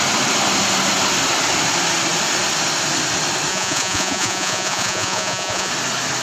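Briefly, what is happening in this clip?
Diesel engine of a large truck-mounted mobile crane running at low speed as the crane crawls around a tight bend.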